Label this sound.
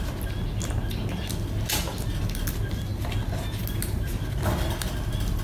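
monkey eating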